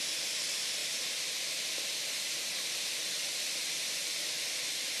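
Lenovo Legion 5 laptop's cooling fans running at full speed, a steady airy rush. Fans racing at full speed on boot are the symptom of this board's fault, which the repairer suspects is a faulty chipset or CPU.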